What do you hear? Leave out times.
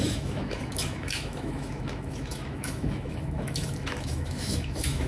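Close-up eating sounds: fingers squishing and mixing rice in metal plates, with chewing and wet mouth clicks coming as a steady string of small sharp ticks.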